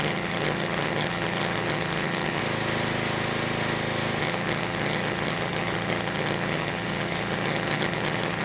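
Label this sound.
generator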